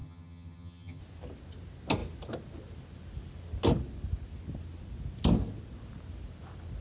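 Door latch and door clunks on a 1987 Chevy S10 custom truck: four sharp knocks about two seconds apart, the loudest about four seconds in, over a low steady hum.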